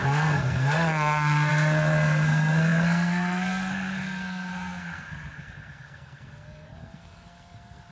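Snowmobile engine revved twice in quick blips, then opened up as the sled takes off, holding a high steady note. It fades steadily as the sled rides away across the snow.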